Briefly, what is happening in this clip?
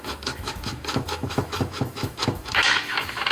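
Small steel lock nut and bearing being worked off the threaded end of a CNC ball screw by hand, making a quick, irregular run of little metallic clicks and scrapes.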